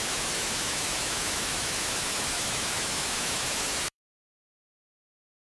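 A loud burst of static hiss, heaviest in the high end, that switches on abruptly and cuts off suddenly about four seconds later.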